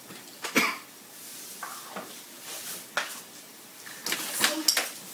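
A handful of short clicks and knocks as a toddler handles a high chair's seat and straps, the sharpest about half a second in and a quick cluster near the end.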